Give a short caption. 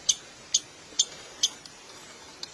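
Budgerigar chick peeping from inside its cracking egg as it hatches.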